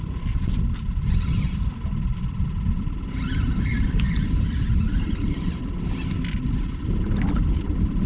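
Wind buffeting the microphone: a loud, low rumble that rises and falls unevenly, over a faint steady high tone.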